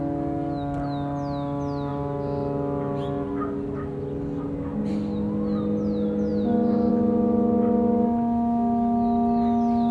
Cerro Carcel, Valparaíso - Ship horns in the harbor of Valparaiso
Horns from various boats at the same time (probably for some event, an important boat leaving or arriving) recorded from Cerro Carcel (in front of the Ex Carcel) in Valparaiso, Chile. Sounds from the city in background.
Recorded in December 2018 by a Binaural Microphone Smart Ambeo Headset (Sennheiser) on an iPhone.
Date: 181207 at 17h20
GPS: -33.045410 -71.627216
7 December 2018, 17:20